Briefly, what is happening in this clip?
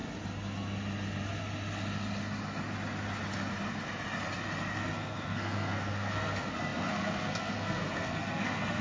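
Rice combine harvester running steadily: a constant engine hum under a dense wash of mechanical noise.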